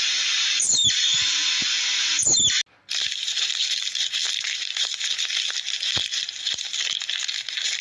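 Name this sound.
squirrel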